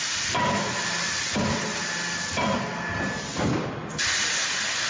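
A 31.5 kJ CNC drop die forging hammer working a hot billet, heard as a loud, steady hiss with a heavier beat about once a second, each beat with a brief ring.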